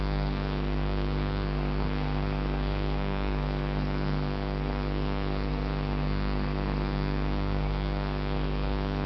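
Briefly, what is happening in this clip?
Steady, unchanging electrical hum made of many evenly spaced tones, at a low level.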